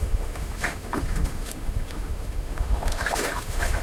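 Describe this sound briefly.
A plastic bucket dipped into a shallow creek and filled.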